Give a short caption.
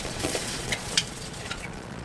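Light kitchen handling sounds.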